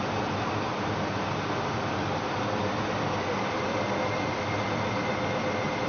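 MTR East Rail Line electric multiple-unit train pulling out of the platform, giving a steady rumble of wheels on rail. A faint high motor whine comes in partway through as it gathers speed.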